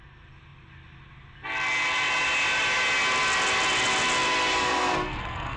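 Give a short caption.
Horn of Norfolk Southern 1069, an EMD SD70ACe diesel locomotive.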